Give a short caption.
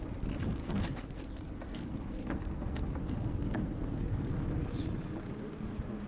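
City street ambience heard from a moving bicycle, with car traffic passing now and then.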